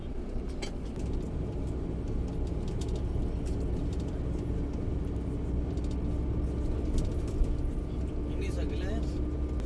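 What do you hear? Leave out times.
Road noise heard from inside a moving bus: a steady low rumble of engine and tyres in traffic and through a tunnel.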